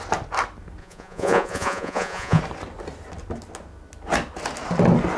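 A knife slicing the packing tape on a small cardboard box, with tape ripping and cardboard rustling in short, scattered strokes.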